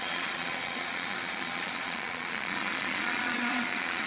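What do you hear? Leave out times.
1994 Citizen E32 Swiss-type CNC lathe running through a machining cycle: a steady machine hum made of several tones.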